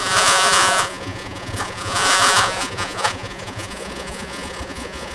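Hand tools scraping through wet concrete, two loud scrapes about a second long each in the first half, with a few short knocks, over the steady low hum of a concrete mixer truck's engine idling.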